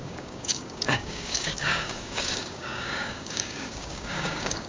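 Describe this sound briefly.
Two men struggling in snow: rasping breaths and grunts, with rustling clothing and a few sharp clicks and jangles of metal climbing gear.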